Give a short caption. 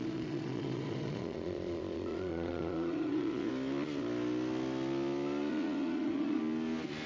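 Supermoto motorcycle engine being ridden hard through curves, its pitch climbing under throttle and dropping back several times, with short breaks in the sound at gear changes.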